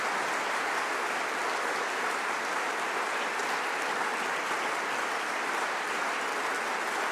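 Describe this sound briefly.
Audience applauding: a steady, sustained round of clapping from a large crowd in a hall.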